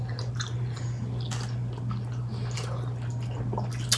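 Chewing and mouth sounds of people eating pizza and chicken wings: a scatter of soft, short clicks over a steady low hum.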